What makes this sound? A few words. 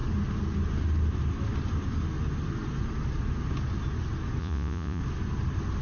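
bus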